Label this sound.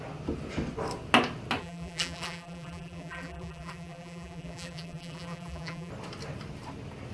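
plastic bracket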